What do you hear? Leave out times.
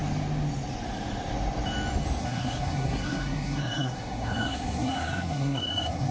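Diesel wheel loader at work loading a dump truck: its engine revs up and down over and over with a whine that rises and falls, and its reversing alarm beeps steadily in three spells as it backs away.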